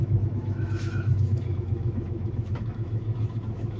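Semi truck's diesel engine running with a steady low rumble, heard from inside the cab as the truck rolls slowly.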